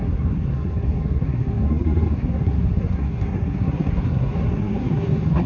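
Truck and car engines running steadily as vehicles drive around a hairpin bend. Near the end, a brief high-pitched beep.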